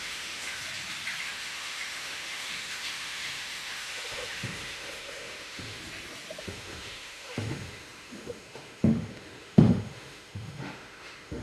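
A steady rushing hiss like running water that slowly fades, then a few footsteps knocking on wooden stairs and floorboards, the loudest about nine and a half seconds in.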